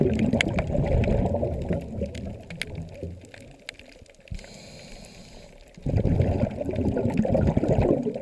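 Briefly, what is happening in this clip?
Scuba diver breathing through a regulator underwater.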